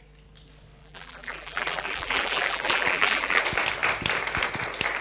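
Audience applauding: the clapping builds up about half a second in, holds, then fades away near the end.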